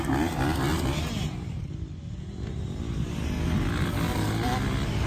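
Dirt bike engines revving on a motocross track, the pitch rising and falling as the riders work the throttle over the jumps. The sound drops back about a second in, then builds again and is loudest near the end as a bike comes closer.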